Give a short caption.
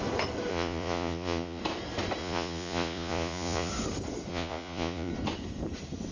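Orange Ichibata Electric Railway train running through a level crossing.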